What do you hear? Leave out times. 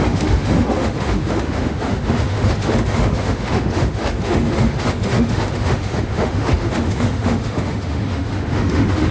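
Primary jaw crusher running under load, rock cracking and grinding between its jaws: a dense run of cracks and knocks over a steady low machine drone.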